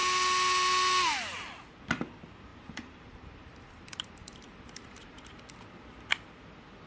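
Small electric screwdriver spinning up, running steadily for about a second and a half, then winding down, as it backs out the screw holding the laptop's Wi-Fi card. After that come a series of light clicks as the card is handled.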